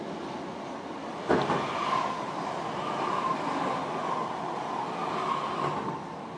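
Electric passenger train running at speed, heard from inside the carriage: steady rolling noise, then a sudden whoosh about one and a half seconds in as it passes a brick overbridge. The noise stays louder with a steady whine for about four seconds, then falls back.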